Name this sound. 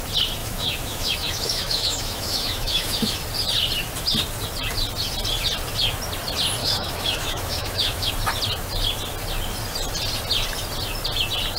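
birds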